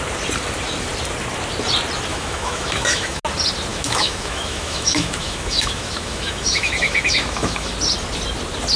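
Scattered short bird chirps over a faint steady outdoor background, with a few light metal clinks of a spatula or wire strainer against a wok.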